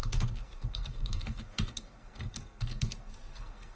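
Typing on a computer keyboard: an uneven run of key clicks with dull thumps beneath them, quick at first and more spaced out after a second or two.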